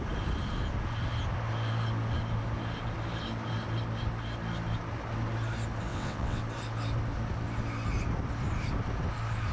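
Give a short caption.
A flexible-shaft rotary carving tool running steadily, its bit grinding away at a wooden decoy head.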